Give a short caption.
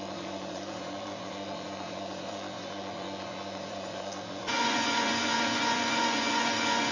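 Electric kitchen mixer motor running steadily at low speed, whisking egg whites into meringue as sugar is added.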